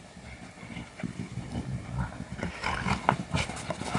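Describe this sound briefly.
Two dogs romping on packed snow.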